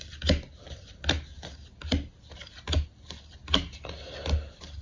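Baseball trading cards being flipped through by hand one at a time: a row of soft, evenly spaced card taps, a little over one a second.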